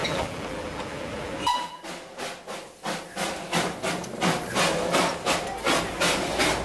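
Darjeeling Himalayan Railway steam locomotive working, its exhaust beating in a steady rhythm of about three chuffs a second that starts about one and a half seconds in and grows louder. Before it, a steady rushing noise.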